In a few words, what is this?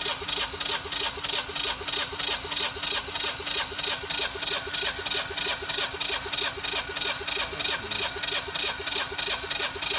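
engine cranking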